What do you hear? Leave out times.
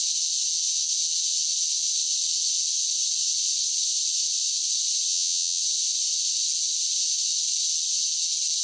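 Steady, high-pitched chorus of insects in tropical forest.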